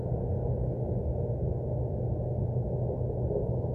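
Steady low industrial roar from a casting plant's machinery, heard from inside a bedroom: a constant deep hum with no change in level. The uploader describes it as an engine-type roar with harmonics and blames failing equipment.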